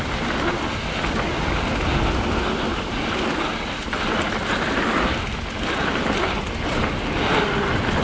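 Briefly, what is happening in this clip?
Wind buffeting a camera microphone, with the rumble of a hardtail mountain bike rolling fast over a dirt trail and occasional sharp knocks.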